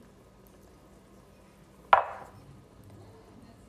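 A single sharp knock about two seconds in that dies away quickly: a small bowl of cinnamon set down on a wooden tray.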